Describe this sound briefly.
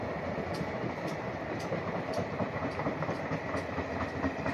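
Indian Railways passenger train coaches rolling past with a steady rumble of wheels on rail.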